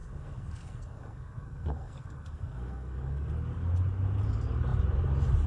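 Low rumble of a car's engine and tyres, heard from inside the cabin while driving, growing louder a little past halfway. One light tick about one and a half seconds in.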